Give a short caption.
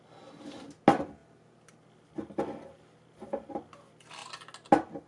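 A few sharp clicks and light clatter of small kitchen items being handled on a tabletop while a fresh angled cut is made on a thyme stem cutting.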